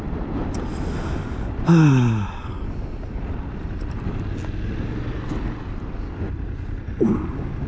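BMW motorcycle engine running at low speed with wind and road noise, the bike rolling on a front tyre just blown by a pothole. About one and a half seconds in, a brief louder sound that falls in pitch.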